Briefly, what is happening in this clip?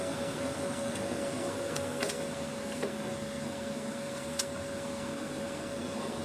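A big tractor's engine running steadily, heard from inside the cab.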